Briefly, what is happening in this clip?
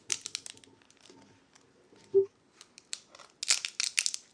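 Support material being picked, snapped and peeled off a 3D-printed plastic bust by hand.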